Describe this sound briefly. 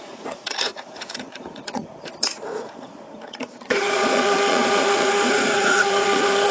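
Metal lathe running steadily, its motor and gearing giving a faint, even whine with two steady tones.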